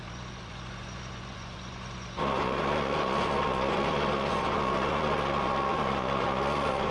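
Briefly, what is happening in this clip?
Fendt Vario 415 tractor's six-cylinder diesel engine running steadily under load while pulling a reversible mounted plough through the soil. The drone jumps abruptly between louder, nearer stretches and a quieter, more distant one a few times.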